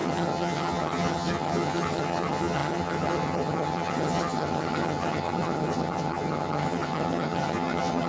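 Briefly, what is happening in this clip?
Steam locomotive hauling a passenger train past at close range.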